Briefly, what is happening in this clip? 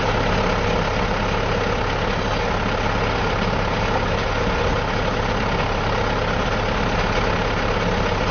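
Engine of a 2001 Ditch Witch ride-on trencher running.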